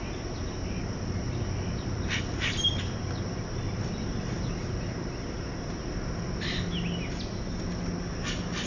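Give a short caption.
Outdoor ambience: a steady high-pitched insect drone with short bird chirps scattered through it, several of them quick downward sweeps.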